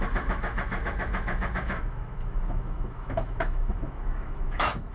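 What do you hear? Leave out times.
Cabin noise of a stripped, roll-caged race car rolling slowly: the engine running at low revs under a deep rumble, with scattered knocks and rattles.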